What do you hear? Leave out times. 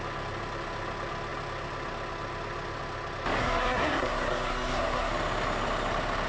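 Scania R650's V8 diesel engine running steadily at idle.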